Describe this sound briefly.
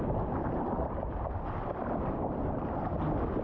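Sea water rushing and wind buffeting the microphone.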